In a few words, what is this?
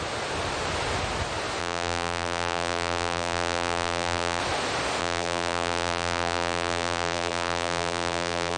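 noise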